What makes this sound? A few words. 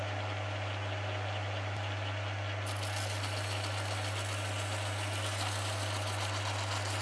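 lathe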